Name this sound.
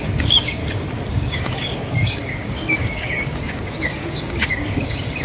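footsteps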